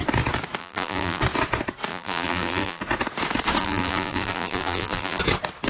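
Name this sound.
fireworks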